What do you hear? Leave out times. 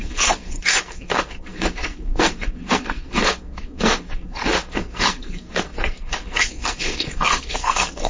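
Close-miked crunchy chewing of crisp fried chicken nuggets and pickled radish cubes, a dense run of sharp crunches.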